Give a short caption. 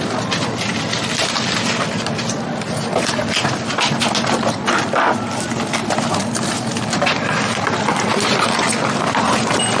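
Kitchen packing clatter: repeated sharp clicks and knocks of plastic food boxes and lids being handled.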